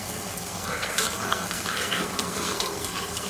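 Batter fritters frying in the hot oil of an electric deep fryer: a steady, low-level sizzle with a faint steady hum underneath.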